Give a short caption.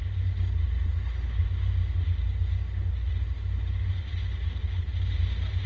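Motorboat running steadily under way: a constant low rumble with wind buffeting the microphone.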